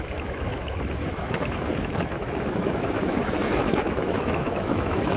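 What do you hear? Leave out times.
Wind rushing over the microphone of a moving motorcycle, mixed with road and engine noise.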